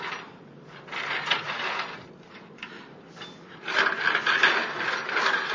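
A wooden ladder being shifted and set against a wall, scraping and knocking in irregular bursts, busiest from about three and a half seconds in.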